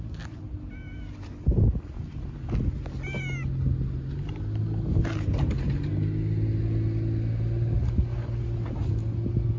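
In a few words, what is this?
cat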